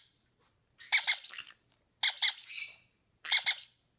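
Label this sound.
parrot chick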